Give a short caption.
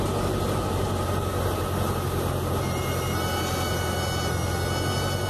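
Light high-wing aircraft's piston engine running at a steady drone, under a rough rumbling noise as the plane moves fast over a grass airstrip.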